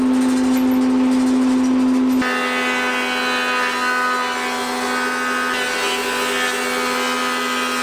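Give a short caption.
A thickness planer switched on and running with a steady hum.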